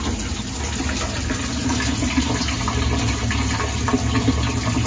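A sump pump pushes a slurry of water and abrasive blasting media out of a vapor blasting gun's nozzle. It gushes steadily and splashes onto the cabinet's wire grate, over a steady low hum.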